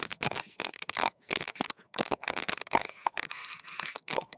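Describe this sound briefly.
Crackling, scratching handling noise from fingers rubbing and bumping on the recording camera's microphone.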